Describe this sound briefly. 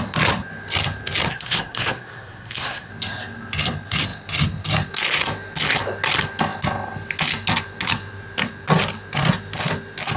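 A fork scraped along the flour-coated skin of deep-fried chicken wings right at the microphone: many sharp crackles and crunches in quick succession. The crunch is an audio test of how crispy each fried flour coating is.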